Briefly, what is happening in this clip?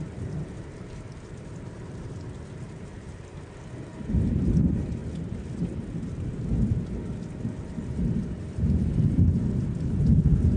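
Thunder over steady heavy rain.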